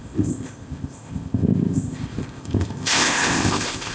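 A bucket of ice water dumped over a man's head, splashing onto him and the concrete driveway: a sudden loud rush of pouring, splattering water about three seconds in.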